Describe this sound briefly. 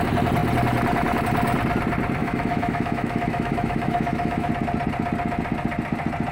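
An engine running steadily with a rapid, even chugging and a steady whine, slowly fading.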